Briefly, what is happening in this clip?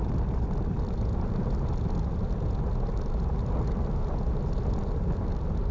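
Wind buffeting the microphone of a bicycle-mounted camera during a fast downhill ride: a loud, steady, deep rumble that does not let up.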